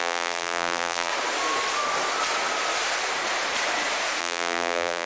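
Swimmers splashing in an indoor pool: a steady rushing wash of water, echoing in the pool hall, with faint short calls in the background.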